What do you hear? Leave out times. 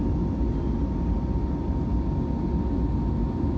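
Cabin noise of an Airbus A320neo climbing out after takeoff: its Pratt & Whitney geared turbofans and the airflow make a steady low drone, with a steady mid-pitched hum above it.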